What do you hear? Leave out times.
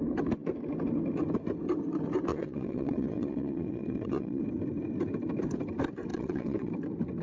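Plastic wheels of a ride-on toy police car rolling over a concrete sidewalk.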